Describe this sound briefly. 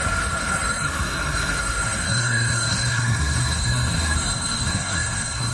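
Baldwin 0-6-0 switcher steam locomotive No. 26 standing at steam: a steady roar and hiss with constant high whining tones and no exhaust chuffs.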